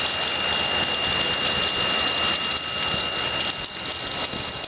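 Gen-Aer airlift aerator running, churning the pond water into a steady rush and splash, with a steady high-pitched whine over it.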